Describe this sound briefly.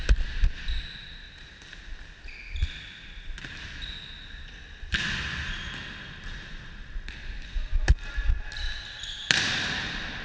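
Volleyball rally in an echoing sports hall: the ball slaps off hands and forearms on sets, passes and hits, and bounces on the court floor. Short high squeaks, likely sneakers on the court, come between the hits, along with a few rushes of noise.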